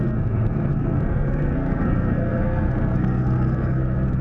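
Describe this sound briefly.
Sidecar motorcycle's engine running steadily under way.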